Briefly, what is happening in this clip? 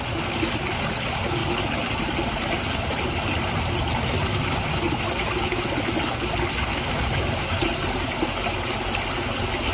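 Steady trickle of running water in a backyard koi pond, an even, unbroken splashing with no other events.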